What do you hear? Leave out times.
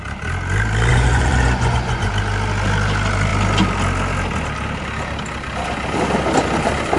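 JCB 3DX backhoe loader's diesel engine running under load, revving up and dropping back again and again as the loader bucket is driven, lifted and dumped.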